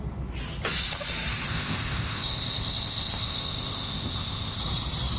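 TIG welding arc on thin .028-in titanium tube, struck about a second in with a short loud start and then a steady high hiss as the arc fuses the joint edge.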